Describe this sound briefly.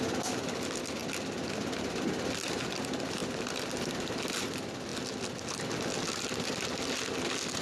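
Close-up eating sounds: chewing and scattered wet mouth clicks.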